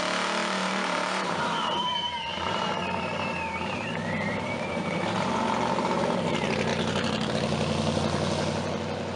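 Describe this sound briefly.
Car doing a burnout: the engine is revved hard while the rear tyres spin and squeal on the asphalt.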